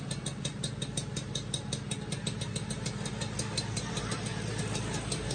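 Suzuki RGV 120 (Xipo) two-stroke single-cylinder engine idling steadily. It is heard close to its aftermarket silencer, with an even, rapid exhaust pulse.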